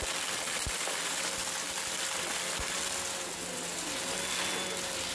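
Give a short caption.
Shark DuoClean vacuum cleaner running on carpet.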